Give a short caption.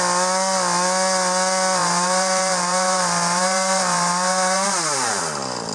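Chainsaw at full throttle ripping a log lengthwise along a lumber cutting guide, the engine note wavering under the load of the cut.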